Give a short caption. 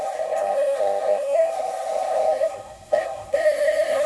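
Steam chime whistle of the Walt Disney World Railroad locomotive Roger E. Broggie, several tones sounding together as one chord over a hiss of steam.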